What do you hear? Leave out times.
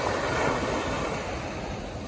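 Ocean surf breaking on a sandy beach: a steady rush of water.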